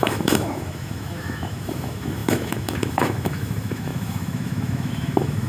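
Several sharp knocks of cricket bat striking a hard leather ball and balls landing, the loudest a little under half a second in and about three seconds in.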